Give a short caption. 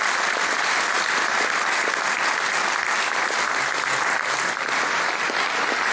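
Audience applauding, steady sustained clapping from many people.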